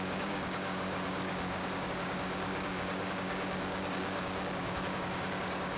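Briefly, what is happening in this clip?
Flexify drone's electric motors and propellers droning steadily while the drone hovers, heard from the camera on the drone itself.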